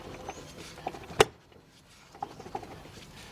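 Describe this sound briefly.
Torque converter being spun and wiggled by hand on an automatic transmission's input shaft while pushed back to seat it into the pump.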